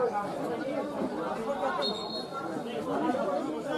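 Indistinct chatter of several voices talking over one another around a football free kick.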